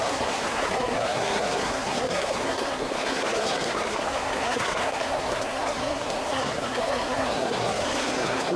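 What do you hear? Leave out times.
Waterfront ambience: a steady wash of waves and wind, with boat engines droning faintly in the distance.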